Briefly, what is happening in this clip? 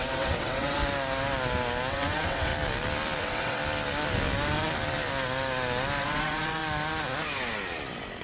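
Chainsaw revving up and down over and over.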